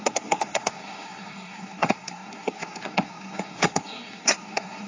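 Computer keyboard typing: a quick run of about five key taps a quarter second in, then single taps at uneven gaps, as watermark text is typed into a dialog box.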